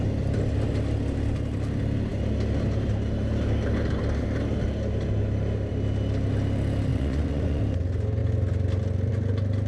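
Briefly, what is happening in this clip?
ATV engine running steadily under way.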